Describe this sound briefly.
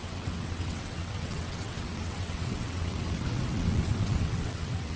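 Heavy rain pouring down in a steady hiss.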